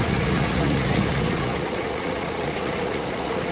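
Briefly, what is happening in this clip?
Boat engine running steadily under a wash of water and wind noise.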